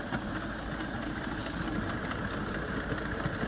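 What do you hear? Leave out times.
Miniature steam locomotive, a Romulus, running along the track: a steady hiss of steam with the running noise of the engine.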